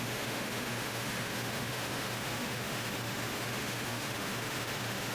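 Steady, even hiss of background noise with no speech or other distinct sound.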